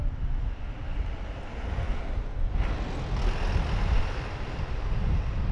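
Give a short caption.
Outdoor road ambience: wind rumbling on the microphone.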